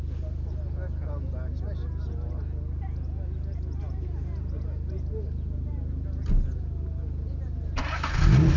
Hambleden, Henley-on-Thames, UK - Jaguar, Ferrari and Classic cars behind the pub.
The lovely hamlet of Hambledon in Oxfordshire played host today to a classic car meet in the recreation field behind the pub. There were Jaguars, Ferraris Aston Martins Triumphs and many more. I walked around the show ground with the Sony M10 and built in mics, it is unedited.